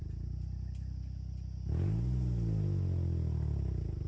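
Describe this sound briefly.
Vehicle engine running as it drives along a dirt track.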